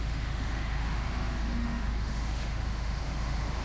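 Steady low rumble with an even hiss inside a car's cabin.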